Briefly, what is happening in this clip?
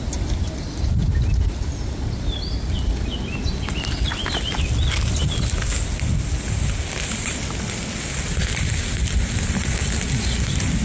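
Outdoor background with a low, uneven rumble and scattered sharp clicks and small wet handling noises as pieces of marinated meat are lifted from a metal pot and laid on a wire grill basket.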